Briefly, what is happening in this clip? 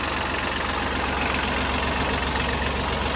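Yanmar YM2202D compact tractor's 22 hp diesel engine idling steadily.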